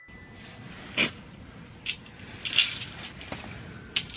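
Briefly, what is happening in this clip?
Close handling noise of a metal ice-fishing rig being set up over the hole.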